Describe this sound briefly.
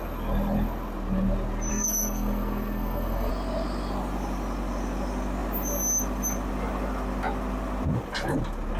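Backhoe loader's diesel engine running while its front bucket tips rock and dirt into a steel dump-truck bed.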